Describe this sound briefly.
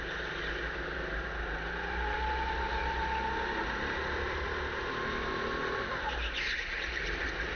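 Go-kart running flat out on an indoor track, heard muffled through a waterproof camera case.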